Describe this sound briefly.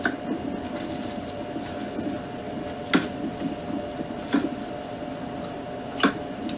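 Steady buzzing of a mass of honeybees, broken by about six sharp wooden knocks as the package box is rapped and shaken to drop the bees onto the hive frames.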